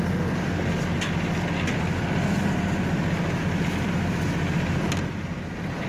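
Boat engine running with a steady low rumble, with a few sharp clicks; the rumble drops in level about five seconds in.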